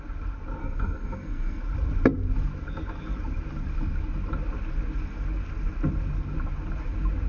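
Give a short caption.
Water rushing and splashing along the hull of a J/24 keelboat sailing at speed, a steady low rush.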